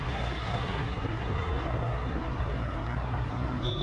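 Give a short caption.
Motorcycle riding through city traffic.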